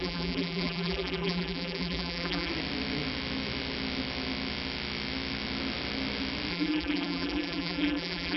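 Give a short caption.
Very soft choir holding long notes that shift slowly in pitch, nearly buried under a steady electrical hum and hiss from a worn VHS tape recording.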